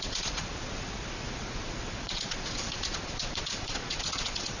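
Computer keyboard typing: a few keystrokes about half a second in, then a quick run of keystrokes from about two seconds in.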